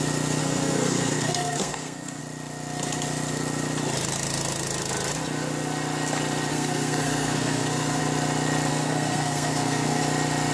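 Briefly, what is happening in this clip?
The Ryetec Eco 80 log splitter's 6.5 hp petrol engine running steadily.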